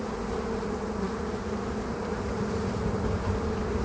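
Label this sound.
honeybees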